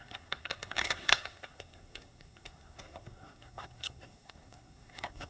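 Light metallic clicks and clinks of small bolts being handled and started by hand into a deep oil sump extension. A quick flurry of clicks comes about a second in, then scattered single ticks.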